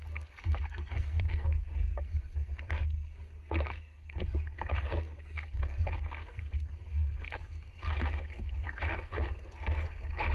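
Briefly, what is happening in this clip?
Sea water lapping, sloshing and slapping against a surfboard right at the waterline as the surfer paddles with his hands, many irregular splashes over a steady low rumble.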